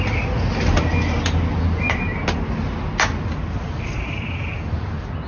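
Outdoor background sound: a low steady hum with faint short bird chirps, and a scattering of sharp clicks, the loudest about halfway through.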